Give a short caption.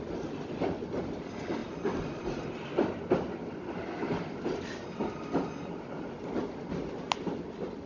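Tatra-Yug K1M8 articulated tram running along the line, heard from inside the passenger car: a steady rumble of wheels and running gear with frequent irregular knocks and rattles.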